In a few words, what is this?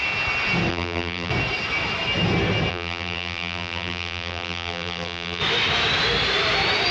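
race car engine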